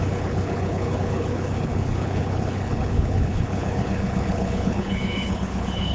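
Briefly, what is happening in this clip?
Forklift engine running steadily.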